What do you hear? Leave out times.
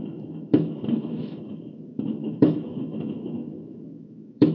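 Aerial fireworks going off in a steady string.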